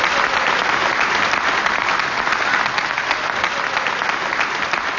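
Crowd applauding: dense, steady clapping that starts to fade near the end.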